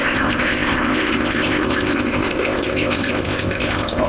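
Koi pond water splashing and churning steadily, full of small quick splashes as a crowd of koi thrashes at the surface.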